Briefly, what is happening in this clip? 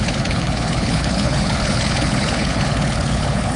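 Farm tractor's diesel engine running under load as it hauls a loaded trolley up a dirt slope, a steady deep engine note.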